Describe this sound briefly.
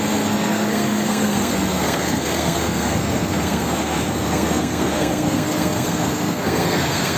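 Hino 500 concrete mixer truck's diesel engine running steadily under load while its drum turns and discharges concrete down the chute into a tremie hopper.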